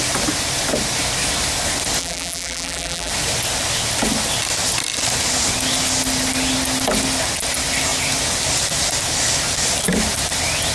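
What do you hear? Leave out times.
Scattered small clicks and taps of a gray squirrel picking up and cracking sunflower seeds on a table, with a few louder knocks, over a steady outdoor hiss.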